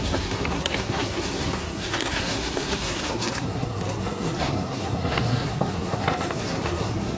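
A long paper scroll rustling and crackling quietly as it is unrolled by hand, with scattered small paper clicks over a faint steady hiss.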